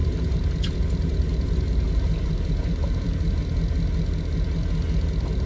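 Truck engine idling, heard from inside the cab: a steady low rumble, with one faint click about half a second in.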